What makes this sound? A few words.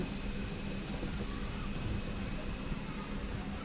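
cat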